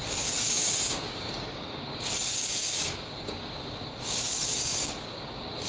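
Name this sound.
straw blowing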